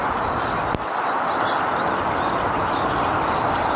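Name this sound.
outdoor ambience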